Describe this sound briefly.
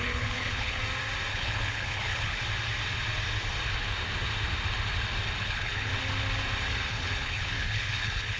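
Formula Yas 3000 race car running at speed: a loud, steady rush of noise.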